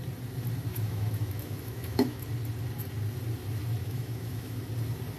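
Banana fritters deep-frying in hot oil: a steady sizzle with small crackles, and one sharp tap about halfway through as the spatula knocks the pan.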